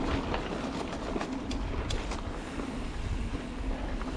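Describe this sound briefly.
Wind rumbling on the microphone, with a faint steady hum and scattered light clicks and rattles.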